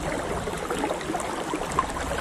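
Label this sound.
river water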